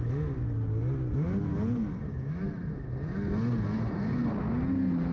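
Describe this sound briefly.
Ski-Doo Summit 850 two-stroke snowmobile engine revving in deep powder.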